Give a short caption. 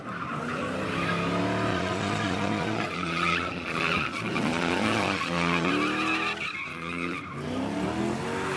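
Car engines revved hard over and over, their pitch climbing and falling, with tyres spinning and skidding as cars drift on snow.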